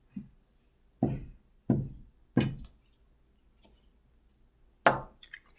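Glue stick rubbed and dabbed against paper on a table in four short strokes about two-thirds of a second apart. Near the end comes a sharp click, followed by a few small ticks.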